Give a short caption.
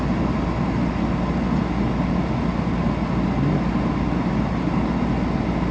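10,000 BTU portable air conditioner running steadily with its compressor on, an even mechanical hum with fan rush.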